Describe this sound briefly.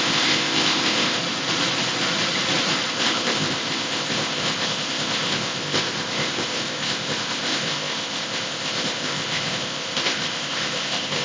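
Nissan V6 engine idling steadily while it warms up, so the thermostat opens and trapped air bleeds out of the cooling system.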